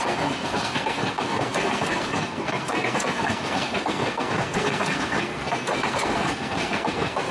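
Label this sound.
passenger train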